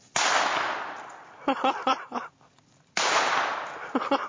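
Two shots from a Heritage .22 Magnum single-action revolver, about three seconds apart, each trailing off in a long echo that dies away over about a second.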